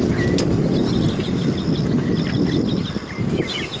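Outdoor ballfield ambience: a noisy low rumble, loudest at the start, with a single sharp knock about half a second in and small birds chirping near the end.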